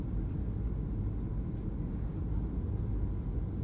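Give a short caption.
Jet airliner cabin noise on descent with flaps extended: a steady low rumble of engines and airflow, with a faint steady whine above it.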